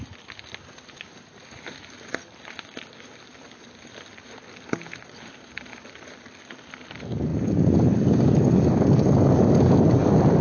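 Bicycle tyres rolling over a gravel track: a quiet crackle with scattered sharp clicks. About seven seconds in, it changes abruptly to a loud, steady rush of wind on the microphone of a bike riding down a paved road.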